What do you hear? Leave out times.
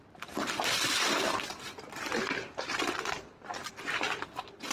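Footsteps crunching and rustling through dry leaf litter and ferns, with twigs snapping underfoot, in irregular bursts while walking off-track.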